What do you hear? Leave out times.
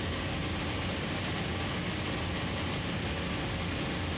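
Cessna 172's piston engine and propeller running steadily in flight, heard inside the cabin as a constant loud drone mixed with rushing air noise.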